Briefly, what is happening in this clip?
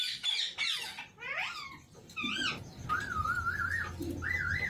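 Indian ringneck parakeet calling: repeated rapid chirps and squawks that sweep up and down in pitch.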